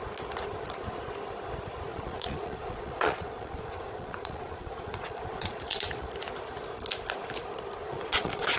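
Plastic shrink wrap being cut and peeled off a hard clear plastic case: scattered crackles and clicks, with one sharp click about three seconds in and denser crackling near the end, over a steady low hum.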